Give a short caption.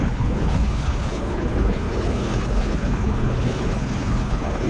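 Wind buffeting the microphone over the steady rush of a boat running through rough sea, with a faint engine hum underneath.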